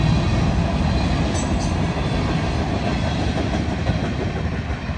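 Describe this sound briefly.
Freight cars of a long train rolling past at a grade crossing, with steady wheel and rail noise and sharp clicks as the wheels cross rail joints.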